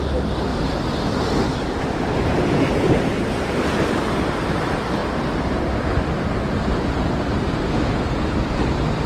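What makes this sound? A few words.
ocean surf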